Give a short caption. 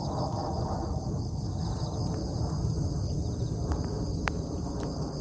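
Chorus of insects chirping steadily in a high, finely pulsing drone over a low, rushing outdoor noise.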